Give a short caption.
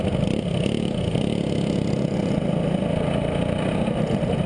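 A go-kart's single-cylinder engine running continuously at a fairly steady pitch, heard close up from on board the kart.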